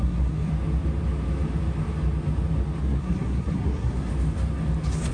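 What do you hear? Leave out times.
Steady low mechanical rumble with a constant hum, the ongoing machinery noise of the lab room.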